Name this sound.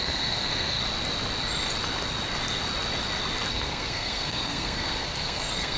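rain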